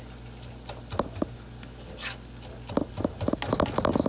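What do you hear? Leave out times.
Slotted spatula scraping and tapping against a frying pan while stirring ground meat as it browns. The taps come in scattered clusters.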